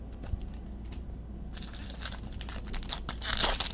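Crinkling and tearing of a trading-card pack wrapper being opened. It starts about two seconds in and gets louder near the end, after a few faint clicks.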